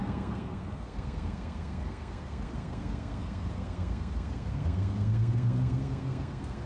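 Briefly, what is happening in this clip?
City bus engines over street traffic.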